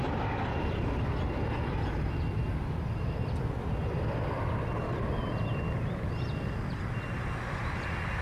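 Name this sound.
jet airliner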